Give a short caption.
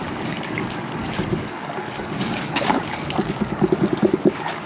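River water lapping and trickling at the bank, with scattered sharp clicks and taps throughout.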